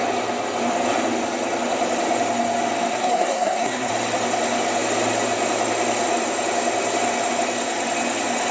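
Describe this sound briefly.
Metal lathe running under a heavy roughing facing cut, the tool steadily cutting across an aluminium casting's flange.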